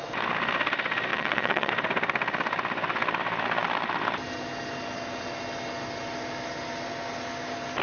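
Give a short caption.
Mi-8AMTSh helicopter hovering, its turbine engines and main rotor running steadily. The sound switches abruptly several times between a quieter steady hum with a whine, heard from inside the open cabin, and a louder rushing noise in the rotor downwash on the ground below.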